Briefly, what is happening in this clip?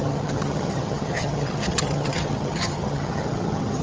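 Wind rumbling on the microphone, with a scatter of small sharp clicks and cracks as cedar kindling sticks are handled among lumps of forge coal.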